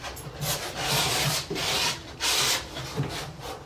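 Palette knife scraping and smoothing oil paint across a canvas: about five rasping strokes of varying length, the longest about half a second.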